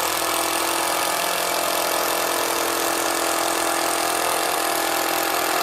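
Mollar 12-volt cordless impact driver running continuously under load, driving a screw into wood at a steady, loud level.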